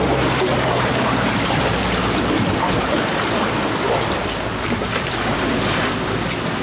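Steady outdoor wash of calm sea water and light wind on the microphone, with a faint low hum that fades out about six seconds in.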